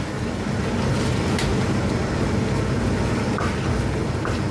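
Chicken simmering in oyster sauce in a nonstick wok, a steady low sizzle, while a plastic spatula stirs it and clicks against the pan a few times, most sharply a little past halfway.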